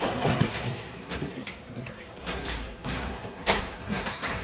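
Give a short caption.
Domestic cats meowing several times in short calls.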